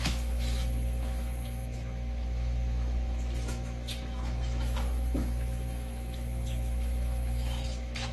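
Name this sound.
electrical hum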